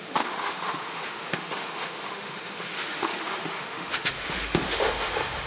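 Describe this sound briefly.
Tennis rally on a clay court.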